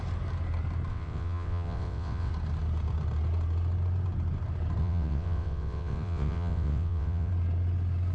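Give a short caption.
Side-by-side utility vehicle's engine running as it drives along a rough dirt logging road, a steady low drone under the noise of the ride.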